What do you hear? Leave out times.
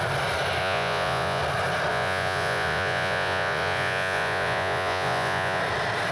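Boeing 737-300's CFM56-3 turbofan engines running steadily as the airliner rolls along a wet runway: an even jet roar with no rise or fall in loudness.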